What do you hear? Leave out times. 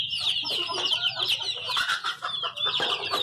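A flock of native chickens clucking as they feed, over constant high-pitched peeping that sounds like chicks.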